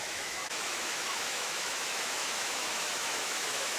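Steady rush of falling water, a loud even hiss with no break.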